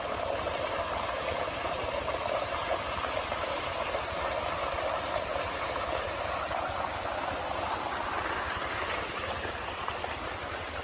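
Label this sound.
pouring water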